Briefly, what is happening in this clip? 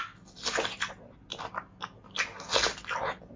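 Close-miked wet chewing and lip smacking of a mouthful of curry and rice eaten by hand, in uneven bursts with many small clicks.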